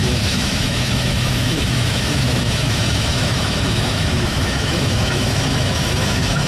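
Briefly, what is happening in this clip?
Standing steam locomotive hissing steadily as steam escapes from it.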